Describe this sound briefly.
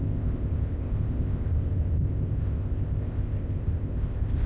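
Container cars of a BNSF intermodal freight train rolling past: a steady low rumble of steel wheels on the rails.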